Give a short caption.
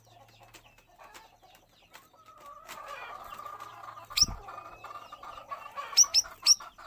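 Cucak rawis songbird calling in bursts: scattered quick high chirps and sweeping notes.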